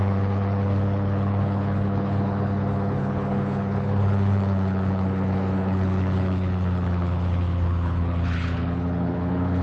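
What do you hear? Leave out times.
Paramotor's two-stroke engine and propeller running steadily in flight.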